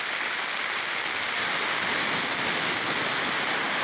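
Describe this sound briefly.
Storm surf breaking and rushing up a beach, with strong wind buffeting the microphone.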